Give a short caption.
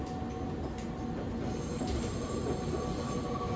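Electric train running, heard from inside the passenger car.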